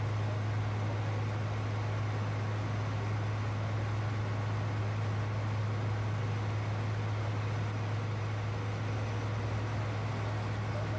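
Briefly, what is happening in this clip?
Single-engine light seaplane heard from inside the cockpit.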